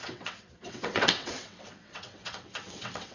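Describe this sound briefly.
Scattered knocks and clicks of hand work.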